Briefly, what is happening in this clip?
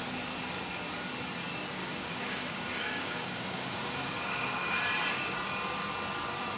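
2007 Hermle C 30 U five-axis vertical machining center running with coolant spraying in its enclosure: a steady hiss with a few constant hums and whines.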